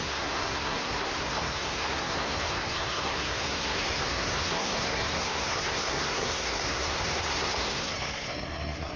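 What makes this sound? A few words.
waterfall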